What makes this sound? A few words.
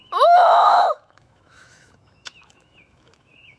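human voice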